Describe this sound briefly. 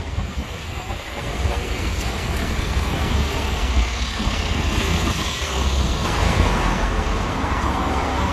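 Road traffic passing along a busy town road, a steady rumble of cars and engines.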